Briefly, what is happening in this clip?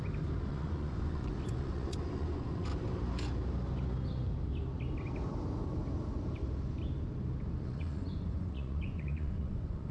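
Small birds chirping in short, repeated calls throughout, over a steady low outdoor rumble.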